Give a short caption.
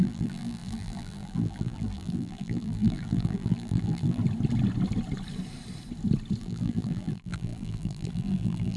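Underwater sound heard through a camera housing.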